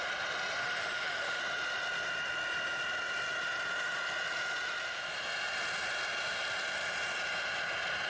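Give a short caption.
Airbus A320's CFM56 turbofan engines landing and rolling out on the runway.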